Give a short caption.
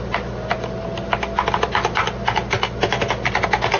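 Typing on an Ajazz AK510 mechanical keyboard with Ajazz's own Cherry MX Brown–style tactile switches.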